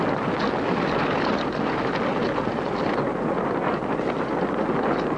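Steady rushing wind noise on the microphone with many small crackles, from the live location sound of an old Super 8 dual-track magnetic film.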